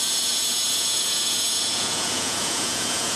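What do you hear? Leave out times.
An electric power tool's motor running steadily with a high whine, the whine easing and returning a few times.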